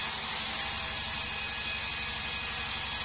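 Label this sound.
band saw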